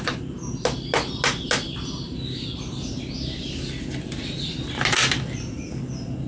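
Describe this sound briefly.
Plastic toy guns being handled: irregular sharp clicks and clacks as the toys are picked up, knocked together and their parts snapped.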